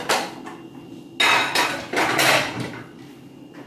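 Dishes clattering as they are handled and put away: a few light clinks, then two louder clatters about one and a half and two and a half seconds in, dying away near the end.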